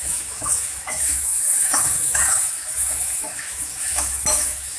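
Metal spoon stirring raw mango pieces in a hot iron kadhai: a steady sizzle with scraping and a few sharp clinks of the spoon against the pan, the loudest about four and a half seconds in.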